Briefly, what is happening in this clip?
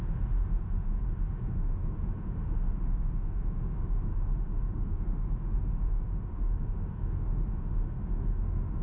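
Steady low rumble of road and engine noise inside a moving Seat Arona with the 1.5 TSI four-cylinder petrol engine, at an even pace.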